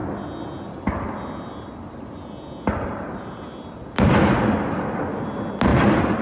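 Aerial firework shells bursting: four bangs, two fainter ones in the first half and two loud ones in the second half, each trailing off in a long fading rumble.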